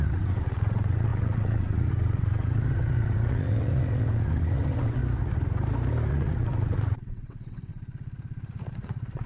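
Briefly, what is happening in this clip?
Triumph Bonneville parallel-twin motorcycle engine running as the bike is ridden along a dry, rough dirt track.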